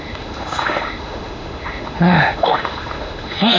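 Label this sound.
water splash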